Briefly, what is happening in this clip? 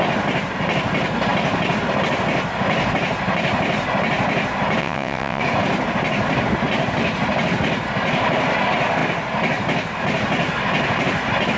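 Locomotive horn.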